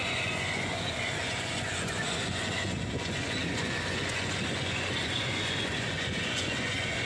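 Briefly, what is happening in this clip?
Motorcycle engine running steadily with road noise, heard from inside the steel sidecar of a moving tricycle.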